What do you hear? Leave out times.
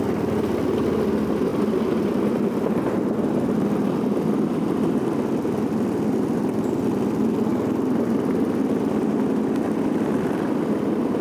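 Go-kart being driven steadily around an indoor track, running at an even level with no change in speed.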